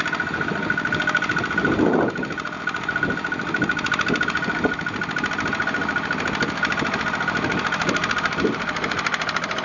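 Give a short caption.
Single-cylinder diesel engine of a two-wheel walking tractor running hard with a rapid, steady knocking beat, under load as it drags a trailer of rice sacks through deep mud.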